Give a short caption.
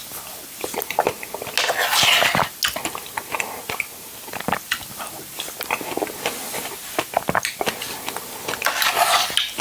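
Close-miked eating of dragon fruit: irregular bites and chewing, with many short, sharp clicks and brief bursts of mouth noise.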